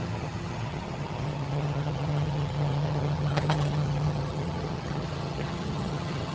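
A motor vehicle's engine running nearby: a low rumble with a steady hum that sets in about one and a half seconds in.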